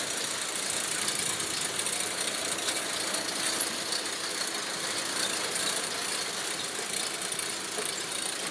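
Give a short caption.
Cassava harvester at work: steady engine and machinery noise with the rattle of roots and soil passing over its metal grates.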